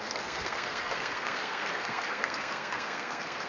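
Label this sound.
applause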